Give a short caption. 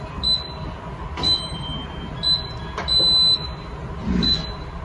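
Instant Pot electric pressure cooker's control panel beeping as its buttons are pressed.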